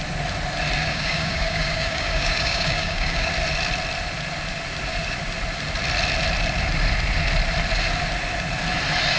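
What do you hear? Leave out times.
Wind rushing over an action camera's microphone during paraglider flight.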